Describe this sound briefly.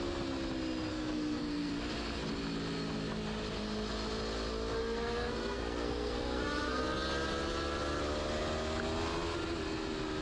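Aprilia Tuono V4 motorcycle engine under way, its pitch climbing under acceleration and dropping back several times as the throttle is opened and closed, over a steady low wind rumble on the microphone.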